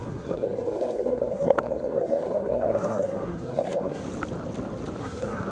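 Sea water rushing and slapping against the bow of a moving surfski, with paddle splashes and wind buffeting the microphone.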